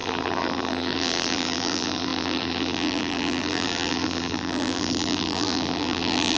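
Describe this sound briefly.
Pilatus PC-12's single Pratt & Whitney PT6A turboprop running at taxi power as the aircraft taxis by.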